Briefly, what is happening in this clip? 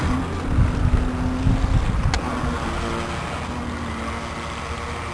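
Electric motor of a 9.6-volt RC toy boat whining as the boat runs close past, over the hiss of its wake through the water.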